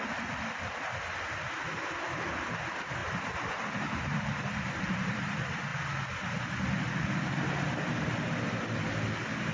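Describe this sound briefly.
Water rushing steadily over a low concrete weir.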